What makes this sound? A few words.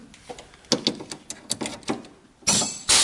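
drill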